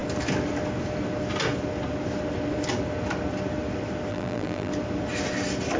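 Wilson Rockwell hardness tester pressing its indenter into an AR-15 rifle barrel during a Rockwell C hardness test: a few sharp mechanical clicks, the loudest about a second in, over a steady hum, with a short rustling noise near the end.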